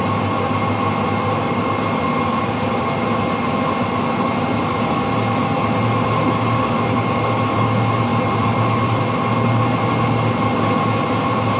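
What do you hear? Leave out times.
Rolls-Royce RB211-524H turbofans of a Boeing 747-400 running at taxi power, heard inside the cabin over the wing: a steady rushing hum with several thin, steady whining tones.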